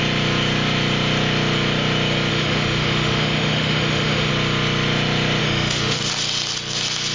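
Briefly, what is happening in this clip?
Engine-driven generator running steadily.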